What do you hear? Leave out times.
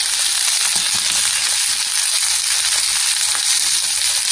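Chicken seekh kebabs frying in shallow oil in a pan, a steady sizzle, with a few light taps of a slotted spatula as they are turned to brown.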